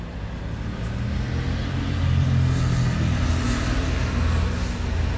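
Low engine and road rumble inside a passenger van's cabin as it drives, growing a little louder about one and a half seconds in.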